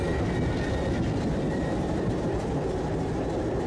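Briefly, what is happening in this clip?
Mohawk, Adirondack & Northern diesel locomotive 2455 passing close by at low speed, its engine running with a steady rumble and its wheels clattering over rail joints and switch points.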